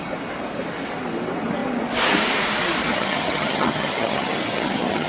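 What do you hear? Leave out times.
Commuter train at a station.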